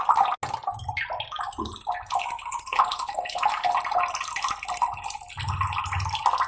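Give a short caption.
Steady trickling, splashing water.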